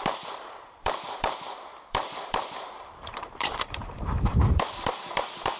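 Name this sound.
pistol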